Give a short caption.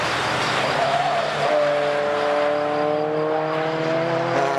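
A motor vehicle engine. A loud rushing noise comes first.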